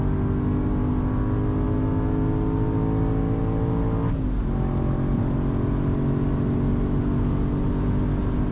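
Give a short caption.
Audi B6 S4's 4.2-litre V8 accelerating on the highway, heard from inside the cabin.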